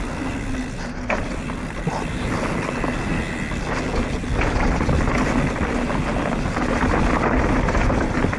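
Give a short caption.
Banshee Scream downhill mountain bike ridden fast down a dry dirt trail: a steady noise of knobby tyres rolling over dirt, with frequent short knocks and rattles as the bike hits bumps and roots.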